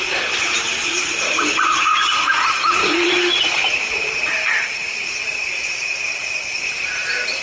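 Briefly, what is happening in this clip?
Forest ambience: insects droning steadily at a high pitch.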